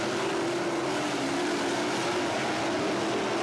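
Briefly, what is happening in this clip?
A field of dirt late model race cars' V8 engines running hard around the dirt oval, a loud, steady engine drone whose pitch wavers up and down as the cars go through the turns.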